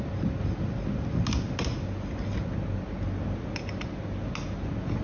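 A handful of light, sharp metal clicks and taps, two close together about a second in, as a hex key is worked on the hub screws of a steel chain sprocket.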